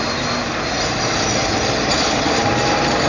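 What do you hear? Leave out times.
Tatra tram running on street track, its wheels and running gear rumbling louder and louder as it approaches and passes close by.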